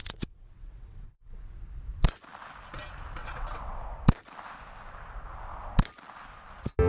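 Glock pistol fired single shots, about one every two seconds, each a sharp crack followed by a short metallic ring.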